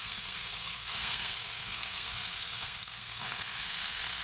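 Steady hiss from a pressure cooker heating on the flame as raw mutton pieces are put into it.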